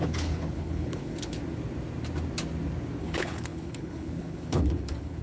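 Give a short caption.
Small metal parts being handled on a workbench: a handful of short clicks and knocks.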